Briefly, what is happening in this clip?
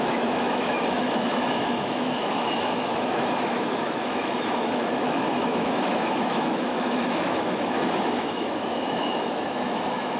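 Class 68 diesel-electric locomotive running through at line speed at the head of an intermodal container freight train.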